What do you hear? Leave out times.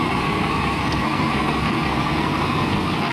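Diesel engine of a Tata Hitachi 200LC hydraulic excavator idling steadily.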